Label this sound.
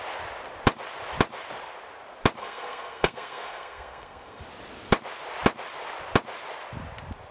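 pistol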